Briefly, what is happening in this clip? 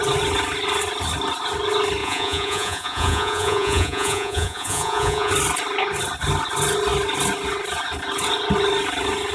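Small laminating roller rolled back and forth over resin-wetted spread-tow carbon fabric on a board: a rough rubbing rumble in repeated strokes, with scattered low bumps.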